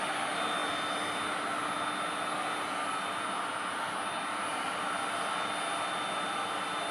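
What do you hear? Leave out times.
Electric heat gun running steadily, its fan blowing a rushing stream of hot air with a low hum and a faint high whine.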